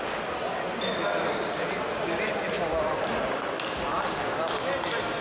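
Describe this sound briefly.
Table tennis ball knocking on bats and table in a string of quick, irregular clicks during a rally, with voices in the background.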